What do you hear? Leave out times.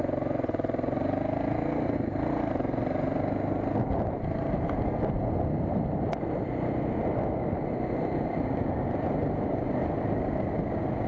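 1986 Suzuki DR 600's single-cylinder four-stroke engine pulling hard as the bike accelerates.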